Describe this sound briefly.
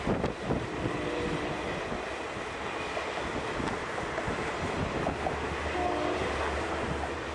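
A long passenger train of circus cars rolling past at speed, its wheels clicking and rumbling over the rails.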